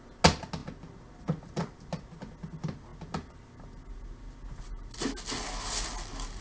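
A hard plastic puck case is handled and set down, with one sharp click about half a second in and then a run of lighter taps and clicks. From about five seconds in, cardboard and paper rustle and scrape as a hand slides into the puck box.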